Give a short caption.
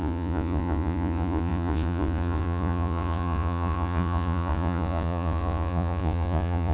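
Hitachi 120 hydraulic crawler excavator on the move.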